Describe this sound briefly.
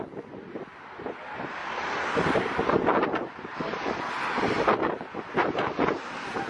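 Highway traffic passing close by, the noise of each car swelling and fading, with wind buffeting the microphone and short sharp knocks of handling noise.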